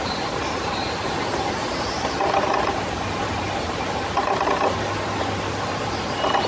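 Pileated woodpecker pecking into a rotting stump while digging for grubs: three short bursts of rapid taps about two seconds apart.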